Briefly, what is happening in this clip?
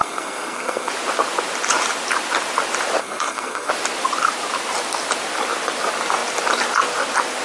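Close chewing of a crunchy Doritos Locos taco: a steady run of small wet chews and crackles.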